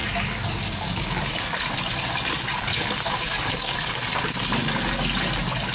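Water gushing steadily into a washing machine tub as it fills for a wash, getting a little louder about one and a half seconds in.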